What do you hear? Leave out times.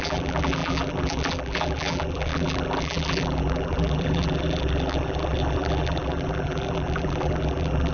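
John Deere 310A backhoe's engine running steadily while the bucket digs at a stump.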